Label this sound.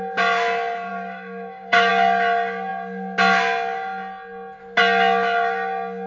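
church bell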